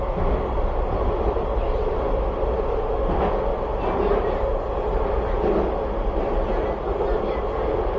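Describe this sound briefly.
SkyTrain car running steadily along the Expo Line, heard from inside the car.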